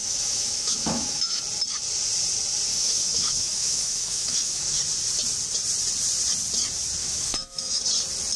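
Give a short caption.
Mixed vegetables and soya chunks sizzling in oil in a large kadai as they are stir-fried, with a slotted spatula scraping and clicking against the pan as it is turned slowly through them.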